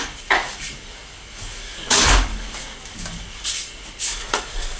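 A few knocks and bumps as a person takes off headphones and gets up from an office chair. The loudest is one thump about two seconds in, with lighter knocks after it.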